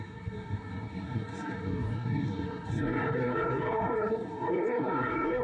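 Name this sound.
train horn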